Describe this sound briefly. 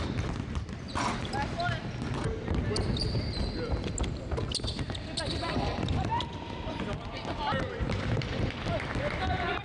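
Several basketballs bouncing on a hardwood court, many irregular bounces from more than one ball at once.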